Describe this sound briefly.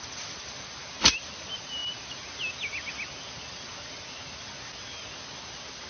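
Mountain stream rushing over rocks and a small waterfall.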